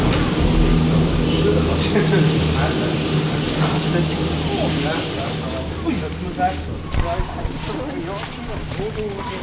Waldenburg, Ankunft mit Seilbahn
Ankunft mit der Seilbahn in Waldenbur von der Wasserfallen her, ruhige Fahrt, maximale Anzahl in der Luftseilbahn 4 Personen